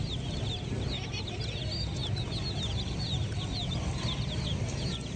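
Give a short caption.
A flock of domestic chicks peeping nonstop, many short high cheeps overlapping one another, over a steady low hum.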